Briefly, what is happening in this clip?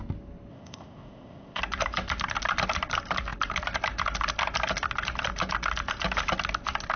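Typing on a Fantech Maxfit87 MK856 TKL mechanical keyboard fitted with blue switches: a few faint clicks.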